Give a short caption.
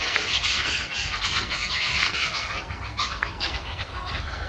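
Dense chorus of many birds chirping and calling in the trees, a steady mass of overlapping short calls.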